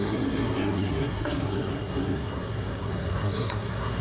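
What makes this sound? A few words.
frying pan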